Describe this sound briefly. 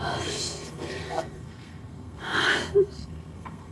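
A woman's pained gasps and sharp breaths as she presses a bruise on her forehead.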